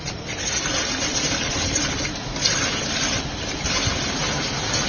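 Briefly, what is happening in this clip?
Steady rushing, gushing noise as a tilting quenching furnace discharges its hot screws into the quench tank below, with flames flaring at the discharge opening.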